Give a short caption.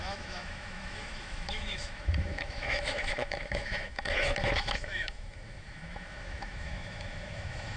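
Wind and airflow noise on the camera of a tandem paraglider in flight, with faint, indistinct talk and a few sharp knocks on the camera mount.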